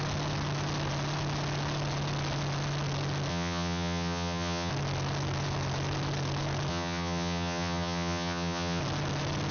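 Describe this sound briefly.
Alcohol-burning dragster engine running very loud and steady at idle, close to the onboard microphone.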